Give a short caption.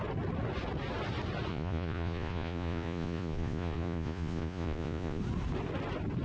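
Wind buffeting the microphone in a steady low rumble, over small surf waves breaking on a sandy beach.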